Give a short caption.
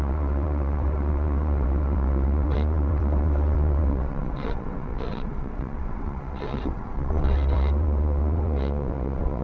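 Steady low rumble of a car's engine and tyres on a wet road, heard inside the cabin.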